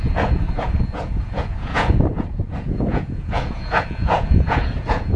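Narrow-gauge steam locomotive No. 315, a 2-8-0, exhausting in an even chuff, about two and a half beats a second, as it hauls a freight train. Under the beat are a steady low rumble and a faint hiss.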